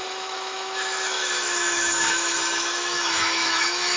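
Circular saw running at full speed, its motor whine steady, then about a second in the blade bites into a wooden board and a louder, rasping cutting noise takes over as it saws through.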